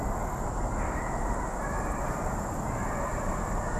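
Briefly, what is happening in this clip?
Wind rumbling on the microphone.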